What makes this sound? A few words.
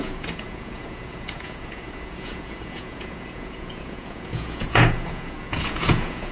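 mould handling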